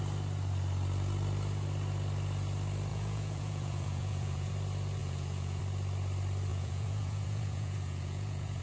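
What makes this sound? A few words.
tractor engine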